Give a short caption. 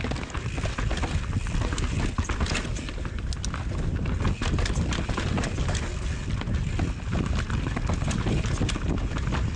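Mountain bike riding down a rooty dirt trail: continuous tyre rumble over dirt, roots and rock with a dense run of knocks and rattles from the bike.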